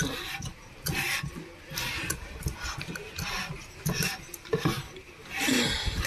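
Partly assembled Briggs & Stratton Vanguard V-twin crankcase being handled and turned over on a wooden workbench: scattered light metal clinks and knocks, with low thuds as it is shifted on the bench.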